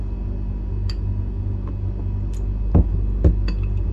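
A metal spoon knocking against a plastic measuring jug while tamarind pulp is spooned in: a few light clicks, then two sharper knocks half a second apart about three seconds in.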